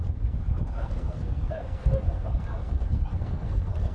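Wind rumbling steadily on the microphone, under the chatter and calls of a crowd of people close by.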